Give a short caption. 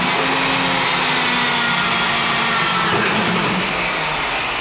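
Hand-held electric drill boring into a steel door, its motor pitch wavering under load.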